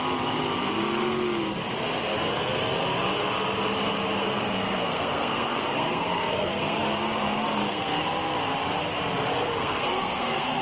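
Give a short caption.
Several demolition derby cars' engines revving up and falling back over one another, a dense overlapping din.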